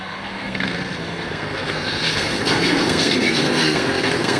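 Rally car engine running hard at high revs, its note stepping up and down with throttle and gear changes. It grows louder over the first three seconds or so as the car comes closer.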